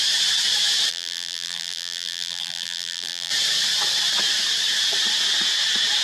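Steady high-pitched outdoor background hiss, with a few faint soft rustles in the second half.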